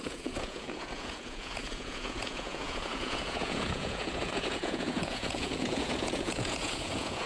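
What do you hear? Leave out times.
Mountain bike rolling down a leaf-covered forest trail: continuous tyre noise over leaves and dirt, with rattling and sharp knocks from the bike over bumps, and wind buffeting the microphone.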